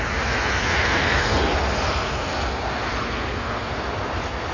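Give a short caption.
Distant twin-engine jet airliner on approach, a steady low rumble of its engines under road-traffic noise, with a few passing swells and wind on the microphone.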